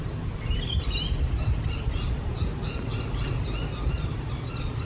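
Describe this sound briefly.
Birds calling in the background.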